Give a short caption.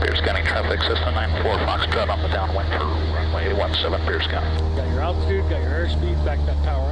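Cessna 172's piston engine and propeller droning steadily in flight, heard inside the cabin.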